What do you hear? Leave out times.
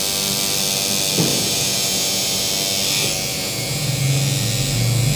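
Electric tattoo machine buzzing steadily as its needle lines the skin.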